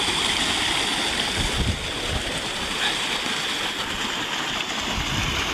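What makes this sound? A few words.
stream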